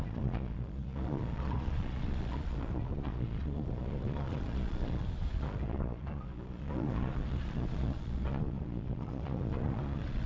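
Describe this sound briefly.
Garbrick Merry Mixer scrambler ride running at speed: wind buffets the microphone over a steady low mechanical rumble.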